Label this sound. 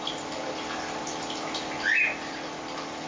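birds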